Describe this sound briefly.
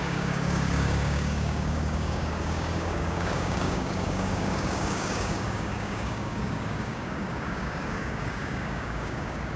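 Road traffic.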